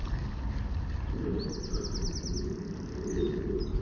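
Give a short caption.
Steady wind rumble on the microphone over open water.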